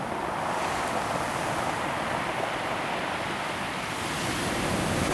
At the seaside, Sound of the waves, Very hot weather
Zoom H2n MS+ XY
5 September 2014, 14:47